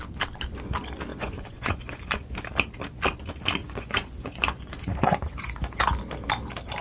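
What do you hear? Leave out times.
Close-miked chewing of chewy cream-sauce tteokbokki and bunmoja (thick sweet-potato starch noodles), with many short mouth clicks throughout.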